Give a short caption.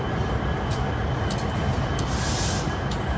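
Long Union Pacific intermodal freight train rolling slowly past.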